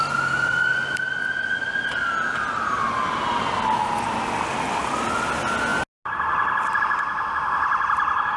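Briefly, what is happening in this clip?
Police car sirens. First a wail rising and falling slowly.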